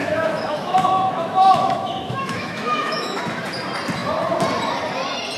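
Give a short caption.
Basketball game sounds in a gymnasium: a ball bouncing on the hardwood floor amid indistinct chatter and calls from spectators, all echoing in the hall.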